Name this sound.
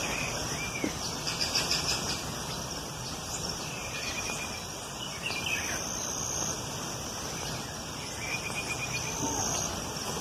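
rooster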